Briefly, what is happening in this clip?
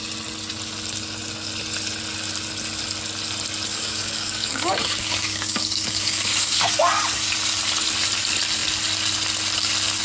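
Wagyu steak sizzling steadily as it sears in oil in a nonstick frying pan.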